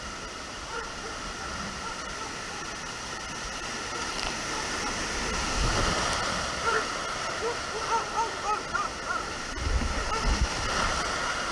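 Fast, flooded creek water rushing and splashing around a canoe, a steady roar of whitewater, with a few dull thumps about five and a half and nine and a half seconds in.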